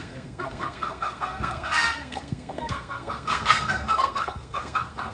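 Chickens clucking in a run of short calls, with a louder call every couple of seconds.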